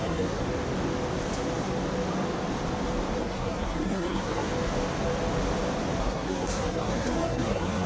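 Sea surf rumbling in a sea cave: a steady, loud roar of water echoing off the rock.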